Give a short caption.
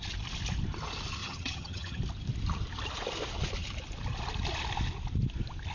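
Water sloshing and splashing as people wade through shallow muddy water and move bamboo fish traps.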